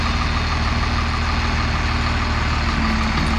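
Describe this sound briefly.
Heavy equipment's diesel engine running steadily.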